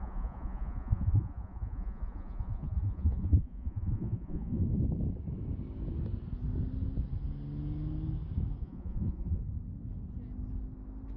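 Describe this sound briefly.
Roadside ambience with a steady low rumble.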